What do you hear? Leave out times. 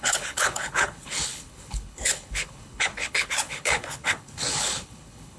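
Felt-tip marker drawing on paper, faint.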